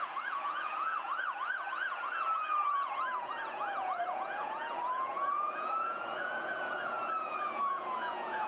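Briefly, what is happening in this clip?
Emergency sirens of a Scania P450 heavy rescue fire truck and an ambulance on an emergency run.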